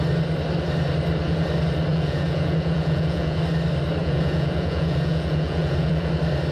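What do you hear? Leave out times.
Harrison lathe running with a steady motor and gearbox hum as it turns a locomotive cylinder in a four-jaw chuck, taking a thin facing skim off the cylinder's end.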